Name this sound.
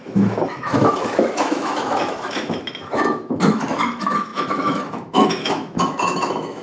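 table clutter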